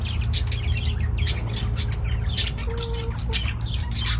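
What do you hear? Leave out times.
Budgerigars chirping and chattering in many short, high chirps, over a steady low hum.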